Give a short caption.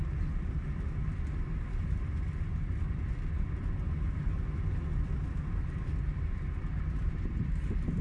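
A car driving on an open road: steady engine and tyre rumble.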